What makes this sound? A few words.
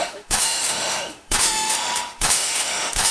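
rifle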